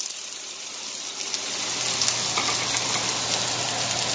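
Chopped red onions sizzling in hot coconut oil in a stainless steel wok: a steady frying hiss with fine crackling, growing a little louder after about a second and a half.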